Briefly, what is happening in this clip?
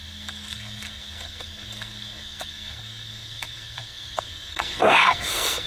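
Steady drone of forest insects, with faint scattered clicks.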